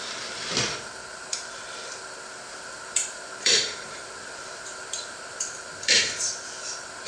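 A knife and fork clinking against a ceramic plate while food is cut: four sharp clinks with a brief ring after each, spaced a second or more apart, and a few fainter taps between them.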